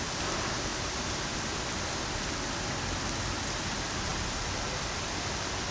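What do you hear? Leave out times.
Steady rushing noise of a nor'easter storm, with wet snow and rain coming down.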